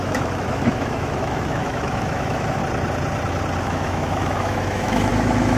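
Diesel tractor engines running hard under load while two tractors pull against each other in a tug-of-war. The engine sound grows louder, with a stronger, steadier note, about five seconds in.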